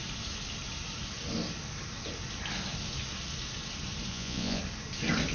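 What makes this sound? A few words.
water tap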